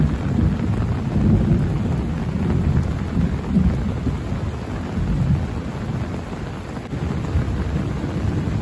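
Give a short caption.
Heavy rain falling steadily, with thunder.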